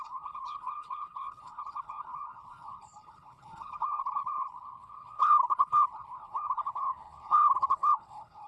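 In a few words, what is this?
zebra dove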